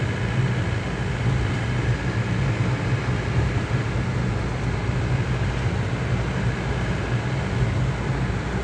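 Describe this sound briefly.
Steady road and engine noise of a moving car heard inside its cabin.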